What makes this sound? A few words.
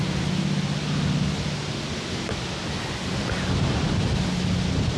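basket chains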